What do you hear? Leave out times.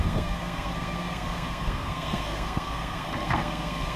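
PACCAR PX-8 8.3-litre diesel engine of a Peterbilt 337 running steadily while its hydraulic crane is worked and the boom folded down.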